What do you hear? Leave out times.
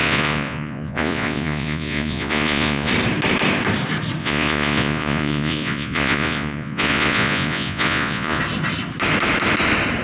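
Chalk writing on a blackboard: runs of short scratching strokes with sharp taps as the chalk strikes the board, broken by brief pauses between words.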